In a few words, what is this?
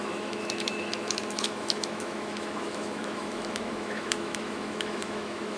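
cat paws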